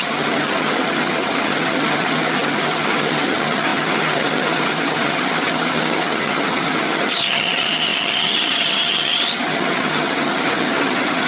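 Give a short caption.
Tunnel car wash dryer blowers running, a loud, steady rush of air with a faint high whine.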